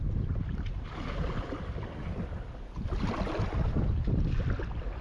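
Wind buffeting a GoPro's built-in microphone in a steady low rumble, over choppy sea water splashing and slapping against a kayak. The splashing swells several times.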